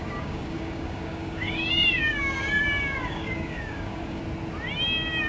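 Two domestic cats in a face-off, one giving drawn-out threat yowls: a long wavering yowl that rises and then falls, starting about a second in, and a shorter one near the end. This is the warning call of a territorial standoff between the cats.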